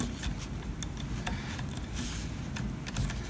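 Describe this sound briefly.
Scattered light clicks and handling noise as hands fit small metal parts back into a Savage Axis rifle's action while reassembling the trigger.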